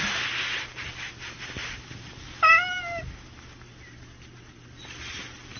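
A cat meows once, a short call about two and a half seconds in, rising slightly and then falling.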